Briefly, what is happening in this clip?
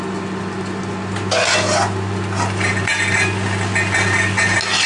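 A metal spoon and a utensil scraping and knocking against a nonstick wok while mushrooms, onion and cherry tomatoes in a little liquid are stirred and scooped out.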